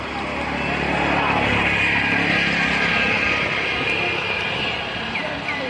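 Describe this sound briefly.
A motor vehicle passing.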